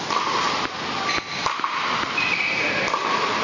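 Athletic shoes squeaking in short, high, flat chirps on a hard court floor, with a few sharp knocks over a steady hiss of room noise.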